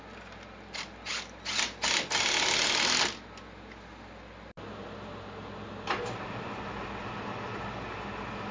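A cordless drill is squeezed in several short bursts and then run for about a second, working at the steel shaft where it passes through a wall-mounted flange bearing. After a cut a steady machine hum follows.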